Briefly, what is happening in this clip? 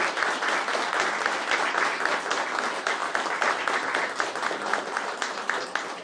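Applause from a roomful of people standing and clapping steadily.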